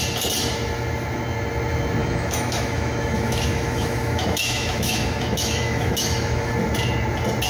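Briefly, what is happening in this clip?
Steady factory machinery hum with clattering from a manual pallet jack being wheeled and worked.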